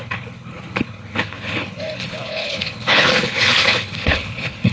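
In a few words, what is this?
palm fruit bunch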